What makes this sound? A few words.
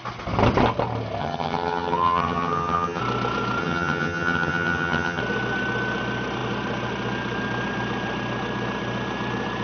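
diesel engine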